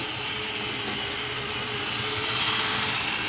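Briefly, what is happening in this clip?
Model train, a CC 72001 diesel locomotive model pulling coaches, running along the track with a steady whir of its motor and wheels on the rails.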